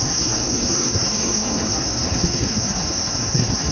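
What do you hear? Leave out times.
Steady high-pitched chorus of crickets trilling.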